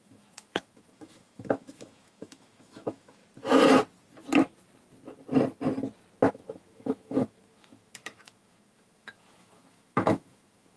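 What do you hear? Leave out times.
Wooden spoon stirring and scraping thick play dough in a bowl.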